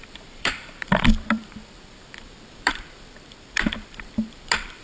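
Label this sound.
falling tree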